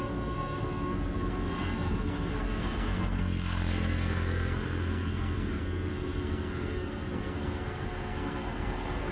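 Road traffic running past, with one vehicle going by close and louder about a third of the way in.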